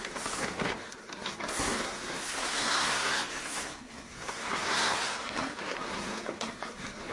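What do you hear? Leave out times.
Large plastic sheet rustling and crackling as it is spread out and smoothed over a concrete porch floor, in repeated swells, with a straw broom sweeping.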